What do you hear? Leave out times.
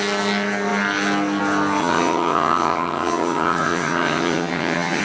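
Engine of a radio-control aerobatic model airplane running steadily in flight, with a faint rise and fall in pitch.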